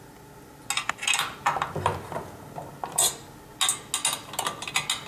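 Irregular metallic clicks and clinks as a screw is set into an aluminium mounting bracket and turned with a 4 mm hex key; they start about a second in, after a brief quiet.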